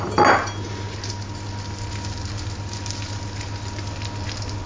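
Two brief knocks right at the start, then faint crackling of the crisp phyllo crust as a freshly baked cheese banitsa muffin is pulled apart by hand.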